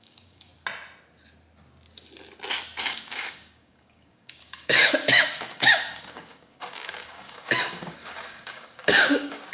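Boiled crawfish shells cracked and peeled by hand, then a run of loud eating sounds: slurping the spicy juice from the heads, and coughing at the heat of the seasoning.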